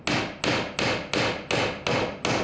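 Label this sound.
hammer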